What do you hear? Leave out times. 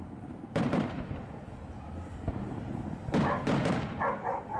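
Aerial fireworks shells bursting, a long irregular string of sharp bangs, some in quick clusters, with crackle between them.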